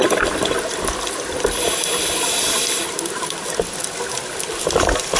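Scuba diver's regulator breathing underwater: a steady hiss of inhaled air about one and a half seconds in, then a loud, bubbling rush of exhaled bubbles near the end.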